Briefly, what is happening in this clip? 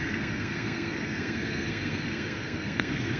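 StarFlyer Airbus A320's twin jet engines at takeoff power during the takeoff roll.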